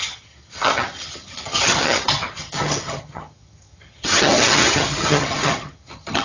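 Camera accessories and their packaging being handled by hand: a knock about half a second in, then spells of rustling, the loudest a little past halfway.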